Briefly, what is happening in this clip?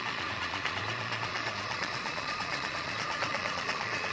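Belt-driven donkey pump (electric motor driving a reciprocating piston water pump) running, a steady fast mechanical clatter.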